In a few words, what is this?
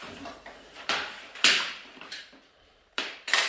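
knocking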